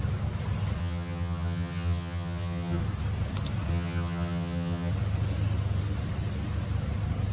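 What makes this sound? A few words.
chirps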